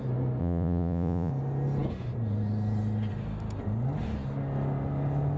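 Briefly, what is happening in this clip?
Subaru WRX's turbocharged flat-four engine, heard from inside the cabin as the car is driven through the gears with its manual gearbox.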